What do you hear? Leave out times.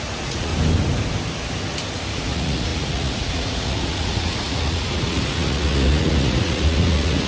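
Heavy rain pouring down steadily onto a flooded street.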